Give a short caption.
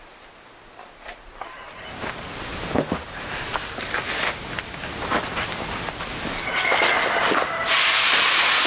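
Greenhouse plastic sheeting crackling and rustling in uneven bursts as it is handled and spread over a raised bed.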